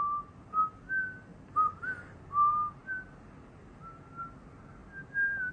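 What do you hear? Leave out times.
Someone whistling a slow, simple tune: a string of clear held notes stepping up and down, ending on a longer, higher note.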